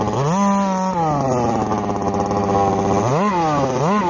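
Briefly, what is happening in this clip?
1/5-scale gas RC buggy's small two-stroke engine revving up and down over and over as the throttle is worked, with sharp climbs in pitch between stretches of steadier running.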